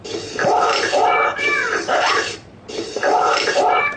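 Recorded lemur calls playing back: runs of pitched, wailing notes, with a short break about two and a half seconds in before the calls resume.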